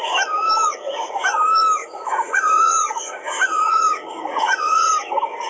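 Birds calling: the same short phrase, a quick rise into a held note, repeats very evenly about once a second.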